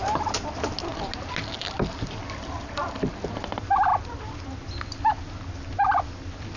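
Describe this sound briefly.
Domestic white turkeys calling: several short yelps.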